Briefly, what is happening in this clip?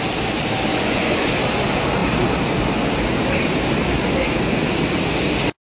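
Steady rush of an indoor waterfall, water pouring from a ceiling bowl into a pool.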